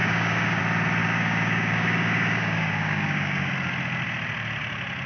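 John Deere tractor's diesel engine running steadily, growing quieter over the last couple of seconds.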